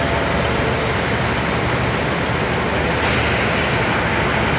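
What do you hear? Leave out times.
Diesel railcar (DMU) train standing at a platform with its engines idling, a steady low hum.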